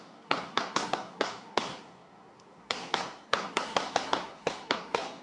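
Chalk tapping and clicking on a chalkboard as a maths formula is written: a run of short, sharp, irregular taps with a brief pause about two seconds in.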